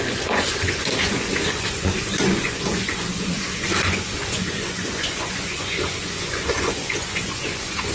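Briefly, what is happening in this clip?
Scattered light clinks and taps of a metal ladle against a soup pot, its lid and a small ceramic dish as miso soup is ladled out and tasted.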